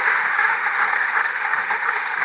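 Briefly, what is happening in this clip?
Audience applauding steadily as a TEDx speaker comes on stage, played back from the talk's video.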